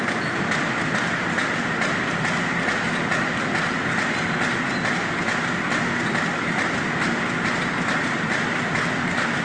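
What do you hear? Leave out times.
BAGMAC automatic paper bag making machine running at production speed: a steady, fast, even mechanical clatter from its forming and cutting mechanism.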